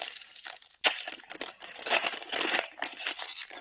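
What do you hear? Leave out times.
Shiny foil wrapper of a trading-card pack being torn open and crinkled as it is pulled off the cards.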